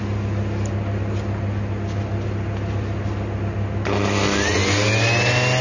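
A new Bosch round-pad sander is switched on about four seconds in. Its motor whines up in pitch over about a second, then runs steadily with a smooth, even tone.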